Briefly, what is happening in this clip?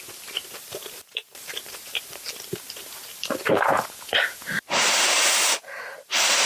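Close-miked eating.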